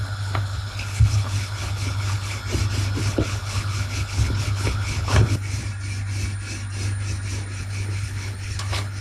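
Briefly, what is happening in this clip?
Wooden rolling pin rolling paratha dough out on a countertop: soft rubbing passes with scattered light knocks as the pin and dough are moved, over a steady low hum.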